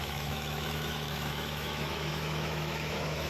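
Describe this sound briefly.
Diesel engine of a Mahindra Arjun Ultra-1 555 DI tractor running as it pulls a loaded trolley of soil.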